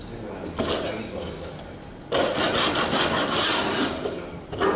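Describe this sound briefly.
Plastic cups being shuffled and set down on a tabletop.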